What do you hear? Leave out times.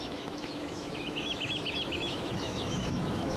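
Small songbirds singing and chirping in quick, overlapping phrases over a steady low hum of bees and bumblebees foraging on flowering phacelia.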